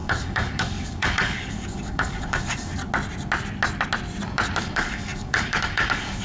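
Chalk writing on a chalkboard: an irregular run of short taps and scrapes as a line of words is written.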